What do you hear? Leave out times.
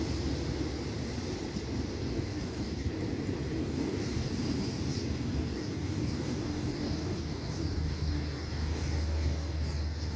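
Passenger train coaches rolling close past, a steady low rumble of wheels on rail.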